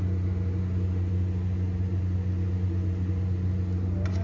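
A steady low electric motor hum is the loudest sound, with breaded cauliflower frying in a pot of oil and sizzling beneath it. A sharp click comes right at the start, and a brief scrape comes near the end.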